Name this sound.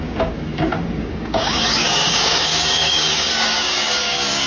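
track saw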